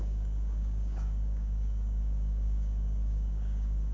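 A steady low hum with no speech, even and unchanging throughout.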